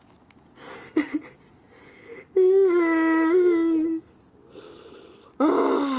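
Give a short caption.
A man moaning with no words.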